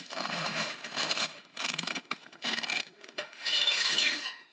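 Steel tyre iron prising and scraping a muck spreader tyre's bead over its steel rim, in four or five scraping strokes, with a sharp metallic click at the end.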